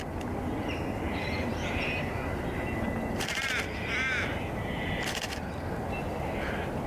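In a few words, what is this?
camera shutter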